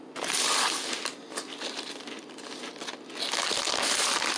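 Plastic chip bag crinkling as it is handled, in two bouts: a short one about half a second in and a longer, louder one near the end.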